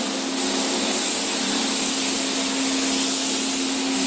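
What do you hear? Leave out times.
Gravity-feed paint spray gun hissing steadily as it sprays paint, over a steady low hum.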